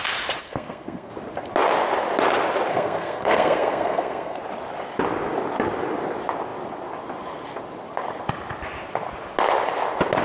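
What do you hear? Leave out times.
Fireworks going off: an irregular run of sharp bangs, single and in quick clusters, each trailing into an echoing rumble.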